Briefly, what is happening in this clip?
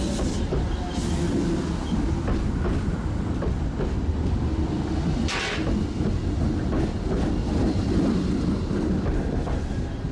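Train rolling through the station, wheels clattering over the rail joints.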